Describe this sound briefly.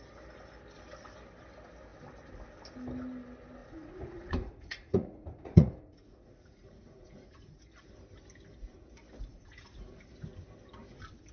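Dry rice being scooped and poured into a rice cooker's inner pot, a light scattered pattering of small ticks.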